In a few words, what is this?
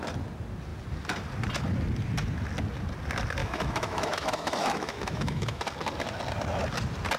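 skateboard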